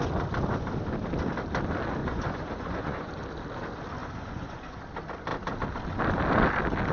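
Wind buffeting the microphone over choppy water, easing off in the middle and gusting up hard again about six seconds in.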